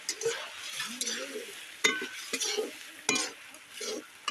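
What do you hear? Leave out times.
Flat metal spatula scraping and knocking against a steel kadai in irregular strokes as cauliflower is stirred into a curry, over a steady sizzle from the pan.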